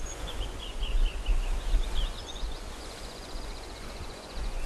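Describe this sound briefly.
Wind buffeting the microphone, a heavy gusting rumble.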